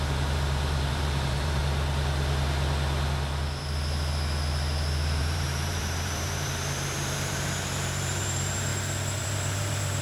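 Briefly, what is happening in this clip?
Cummins 855 Big Cam 14-litre six-cylinder diesel running steadily under load on an engine dyno.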